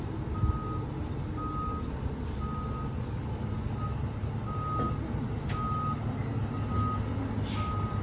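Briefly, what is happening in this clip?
Fire rescue truck's engine running as it reverses with a boat trailer.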